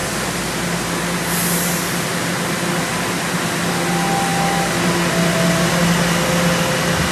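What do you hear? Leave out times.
TTC Toronto Rocket subway train standing at the platform with a steady low hum.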